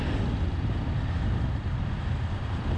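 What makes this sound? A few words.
motorcycle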